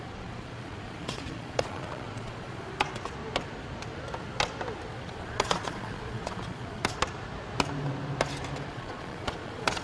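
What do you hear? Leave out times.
A metal spoon clinking and tapping against a metal sheet pan as meatballs are moved off it into a pan of sauce.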